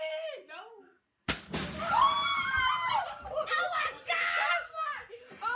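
A large water balloon filled with Orbeez bursts as it is cut: a sudden pop a little under one and a half seconds in, with its water and beads gushing into a plastic tub, followed by loud screaming and excited shouts from children.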